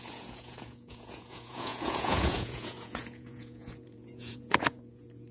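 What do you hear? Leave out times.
Packaging wrap crinkling and tearing as a glass tulip lamp shade is unwrapped by hand.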